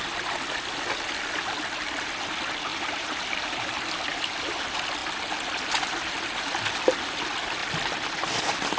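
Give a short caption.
A shallow meltwater stream trickling and running over the thawing forest floor among snow.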